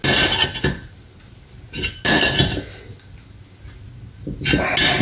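Steel hand tool clinking and scraping against a VW engine case as it is worked into a drilled oil-gallery plug. Three sharp metallic clinks, each with a short ring, about two to two and a half seconds apart.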